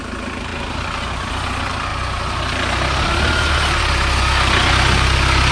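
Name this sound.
SUV engine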